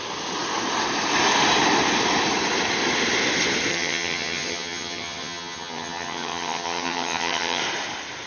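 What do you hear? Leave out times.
Small ocean waves breaking and washing up a sandy beach.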